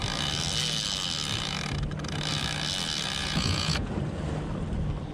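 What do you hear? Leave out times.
Low, steady rumble of a boat's outboard engines at trolling speed, with wind on the microphone and water washing against the hull.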